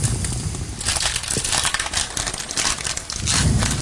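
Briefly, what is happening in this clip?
A foil Panini Prizm football card pack being torn open by hand.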